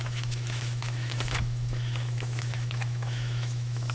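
Sheets of paper being handled and shuffled: scattered soft clicks and rustles over a steady low electrical hum.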